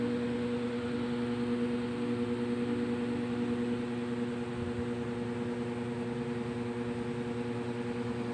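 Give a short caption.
A steady machine hum with a few fixed tones over a soft hiss, unchanging throughout.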